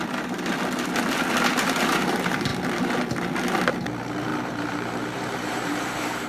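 Vitamix blender running on a jar of chopped dates, its motor humming steadily under a dense grinding, crushing churn. The sticky load is hard on the Vitamix. It stops suddenly near the end.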